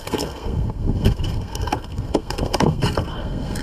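Irregular clicks and knocks from handling a landing net with a freshly caught flounder on a kayak, over a low rumble of wind and water noise.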